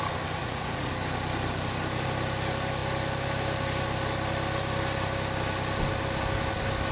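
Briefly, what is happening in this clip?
Audi A6 3.0 TFSI (CAJA) supercharged V6 starting from cold.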